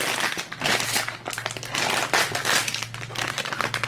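A plastic blind-bag wrapper crinkling and crackling in the hands as it is worked and torn open: a dense, irregular run of sharp crinkles.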